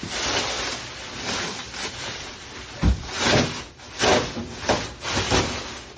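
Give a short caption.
Clear plastic shrink-wrap film being peeled and pulled off mirrored sliding closet doors, crackling and rustling unevenly.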